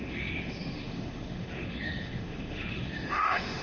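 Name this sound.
crow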